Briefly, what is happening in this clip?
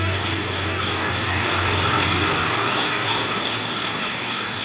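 An insect chirping steadily in a fast, even pulsing rhythm.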